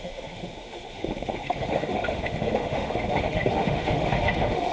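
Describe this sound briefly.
Scuba diver breathing through a regulator underwater: a hiss on each inhale.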